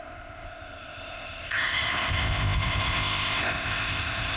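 Woodland Mills Grindlux 4000 sawmill blade sharpener switched on: its motors start and run with a steady hum and whine. A sharp click about one and a half seconds in brings more whine, and another click comes near the end. The wheel is not yet grinding the blade.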